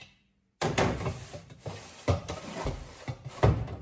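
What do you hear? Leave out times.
Kitchenware being handled: dishes and utensils clattering and knocking against hard surfaces in several short busy stretches, broken by abrupt cuts.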